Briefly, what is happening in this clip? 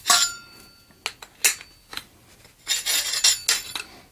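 Metal clinks, knocks and scrapes of a lawn tractor mower deck spindle being taken apart by hand, its pulley coming off the shaft. The strikes come irregularly and some ring briefly.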